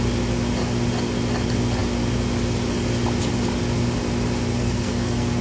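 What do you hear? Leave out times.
Steady electrical hum with an even hiss under it, unchanging throughout.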